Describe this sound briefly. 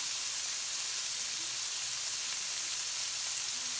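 Asparagus pieces frying in oil in a wok, giving a steady sizzling hiss.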